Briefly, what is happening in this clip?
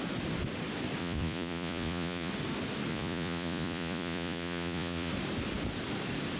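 Pacific Ocean surf breaking offshore and washing up the beach: a steady, even rushing wash. Wind on the microphone adds short low rumbles throughout.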